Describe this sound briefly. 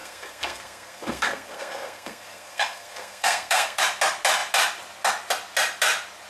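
A utensil knocking and tapping against a frying pan while the fried fish, potato and preserved lemon are broken up and stirred with the anchovies: a few scattered taps.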